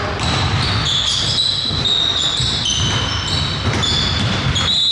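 Basketball being dribbled on a hardwood gym floor, a series of bounces, with sneakers squeaking on the court as players move.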